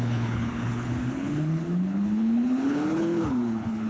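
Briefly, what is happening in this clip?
Sports-car engines accelerating past one after another, the engine note rising and falling as they rev up and change gear.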